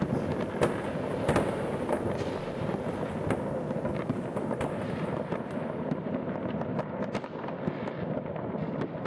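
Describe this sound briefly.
New Year's Eve fireworks and firecrackers going off in many places at once, making a continuous crackle and rumble of overlapping bangs.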